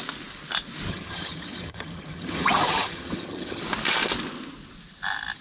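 Handling sounds of lowering a groundbait-filled cone feeder on a winter fishing reel through an ice hole: a couple of sharp clicks, two rustling swishes, and near the end a short rattling croak of the reel as line is pulled off.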